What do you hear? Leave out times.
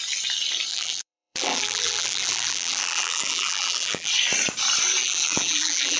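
Whole pointed gourds (potol) frying in hot oil in a kadai: a steady sizzle with many small pops and crackles of spattering oil.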